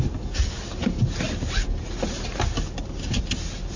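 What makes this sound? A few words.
car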